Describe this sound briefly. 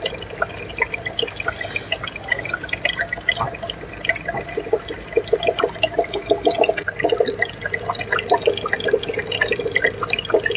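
Aquarium water trickling and bubbling steadily, a dense, irregular patter of small drips and splashes.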